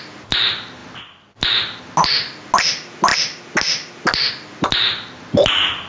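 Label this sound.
edited speech loop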